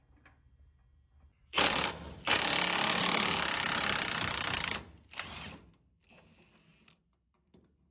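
Cordless Milwaukee impact wrench hammering on a bolt at the truck's hood pivot. A short burst about one and a half seconds in is followed by a steady run of about two and a half seconds, then one brief blip, as the pivot-pin hardware is taken out.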